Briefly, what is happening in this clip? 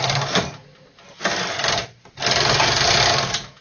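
Carriage of a Brother KH-230 knitting machine pushed back and forth across the needle bed, knitting row after row.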